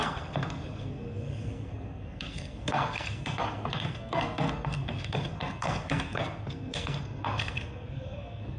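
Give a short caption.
A spoon stirring thick mayonnaise-and-ketchup sauce in a plastic bowl.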